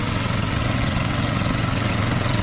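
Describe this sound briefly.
Small engine on a floating gold suction dredge running steadily at working speed, driving the pump.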